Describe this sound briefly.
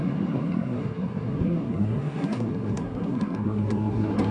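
Mitsubishi Lancer Evolution IX GT wagon's engine heard from inside the cabin under hard throttle on a track lap. Its pitch climbs in long pulls and dips back with brief lifts.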